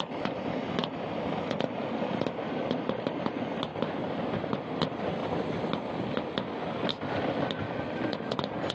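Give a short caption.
Fireworks display going off without a break: a dense run of sharp bangs and pops over a constant rumble and crackle.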